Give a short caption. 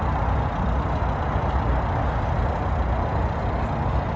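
Vauxhall Vivaro's 1.6 CDTI four-cylinder diesel engine idling steadily, a low rumble.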